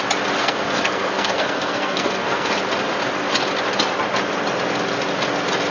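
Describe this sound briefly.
Skid-steer loader engine running steadily while the hydraulic auger of a Danuser Mega Mixer bucket turns through a batch of bagged concrete mix.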